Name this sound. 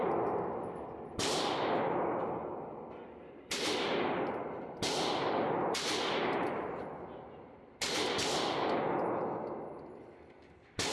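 pistol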